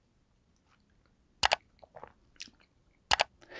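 Mouth sounds of someone tasting beer: sharp lip smacks and tongue clicks, a pair about one and a half seconds in, a few softer clicks, then another pair near the end.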